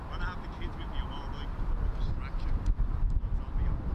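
Wind buffeting the microphone as a steady low rumble. A few brief, faint high-pitched calls come in the first couple of seconds.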